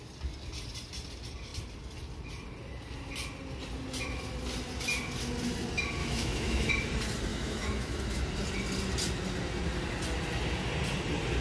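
Amtrak Pacific Surfliner bilevel passenger train rolling past, a steady rumble growing louder, with a run of sharp clicks from the wheels over the rail joints about a third of the way in.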